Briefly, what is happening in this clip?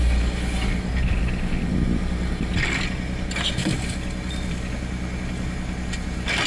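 Crab boat's engine and hydraulic pot hauler running.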